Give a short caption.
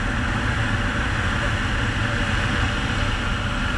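Air Tractor AT-502XP crop duster's turboprop engine and propeller running steadily in flight, heard from inside the cockpit as a loud, even drone: a low rumble with a steady high whine over it.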